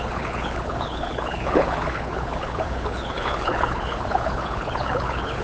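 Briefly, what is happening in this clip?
Water splashing and lapping as a hooked chub is played on a spinning rod.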